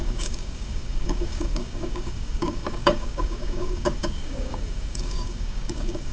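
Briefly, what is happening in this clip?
Steel tweezers tapping and clicking against a machined aluminum pin tray as small brass lock pins are picked up and set down into its slots, in scattered light clicks with a few quick clusters.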